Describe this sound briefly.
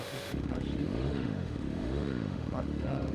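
Turbocharged Yinxiang motorcycle engine being revved repeatedly.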